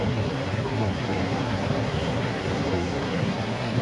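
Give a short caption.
Long train of empty car-carrier wagons behind a Renfe class 251 electric locomotive rolling past, a steady rumble of wheels on rail.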